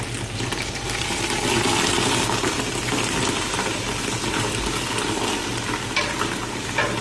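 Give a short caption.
Chopped coriander and onions sizzling in oil in a large stainless steel stockpot, stirred with a wooden spoon.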